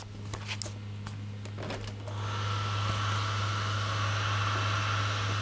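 Septic pump running steadily as the settling basin is pumped out: a constant low hum, joined about two seconds in by a louder steady hiss. A few sharp handling clicks near the start.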